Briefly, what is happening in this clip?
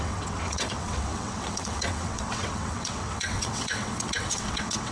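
Socket wrench work on the alternator's 12 mm mounting bolts.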